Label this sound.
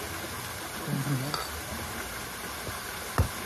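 knocks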